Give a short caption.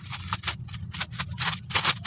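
Paper and plastic packing material being torn and crinkled by hand.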